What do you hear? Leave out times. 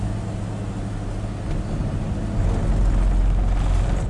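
Inside a moving vehicle's cabin, a steady low engine hum and road noise on a wet road.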